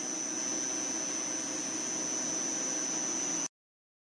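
OKK MHA-600 NCTC copy milling machine running, a steady high whine over a lower machine hum, which stops abruptly near the end.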